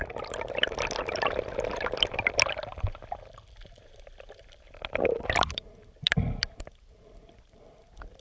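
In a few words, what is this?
water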